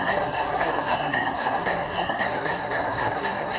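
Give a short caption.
Gauge 1 model trains running on track. A model steam locomotive hauling freight wagons gives a steady whine from its motor and gears.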